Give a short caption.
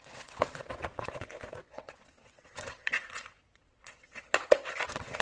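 Hands handling plastic packaging: a few scattered clicks and taps of a hard plastic case.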